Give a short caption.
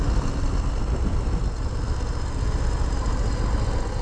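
Harley-Davidson Low Rider S V-twin engine and exhaust running steadily while the motorcycle is ridden.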